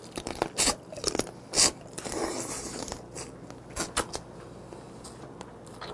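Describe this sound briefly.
A person eating Korean blue crab (kkotge) close to the microphone: biting and chewing crab pieces, with irregular sharp crunches and clicks from the shell.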